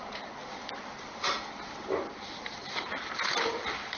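Sheets of paper rustling as they are handled, in a few short rustles, the loudest one near the end.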